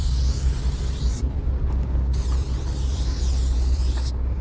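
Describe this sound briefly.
Aerosol spray paint can hissing in long strokes on a concrete wall, broken by several short pauses between strokes, over a steady low rumble.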